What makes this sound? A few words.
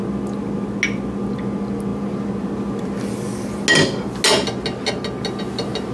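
kitchenware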